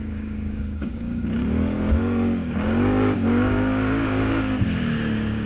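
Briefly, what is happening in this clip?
Can-Am Renegade 800R quad's V-twin engine revving hard and backing off over and over.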